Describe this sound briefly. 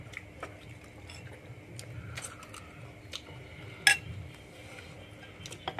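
Metal spoons clinking and scraping against ceramic plates and bowls as people eat: scattered sharp clinks.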